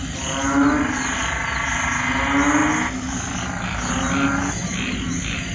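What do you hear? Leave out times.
A chorus of frogs calling.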